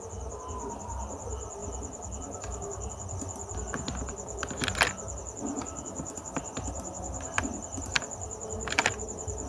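A steady, high, pulsing insect trill throughout, with scattered sharp clicks of a computer mouse and keyboard; the loudest clicks come about halfway through and near the end.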